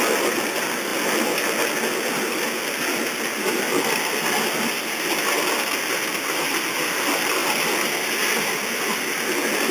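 Heavy rain falling, a steady hiss heard from inside a car through its open window.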